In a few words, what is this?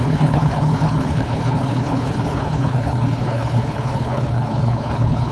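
outboard engine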